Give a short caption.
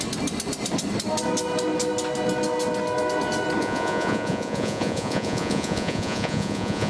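Freight train passing.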